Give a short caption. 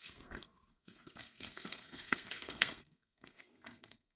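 Paper instruction leaflets rustling and crinkling as they are handled, in irregular bursts with short pauses.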